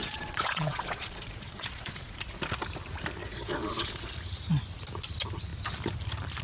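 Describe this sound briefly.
Bare hands squelching and splashing through mud and shallow water while groping for and grabbing a fish, with many small sharp wet clicks and trickling water.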